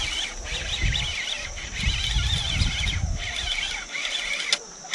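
Fishing reel being worked in short spells while a hooked smallmouth bass is fought from a kayak, with low rumbling bumps on the microphone.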